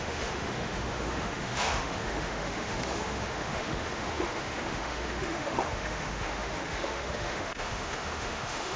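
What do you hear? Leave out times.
A wood fire giving a few sharp crackles over a steady rushing noise.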